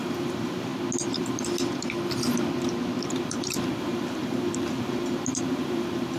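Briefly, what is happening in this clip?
Scattered faint clicks of a computer mouse and keyboard, a few at a time, over a faint steady hum.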